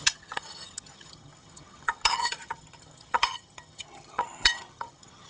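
Sausage slices tipped from a pan into a pot of thick pea soup and stirred in with a metal spoon, with scattered clinks and scrapes of metal on the camping pot, some ringing briefly.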